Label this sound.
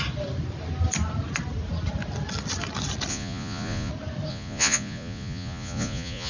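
coins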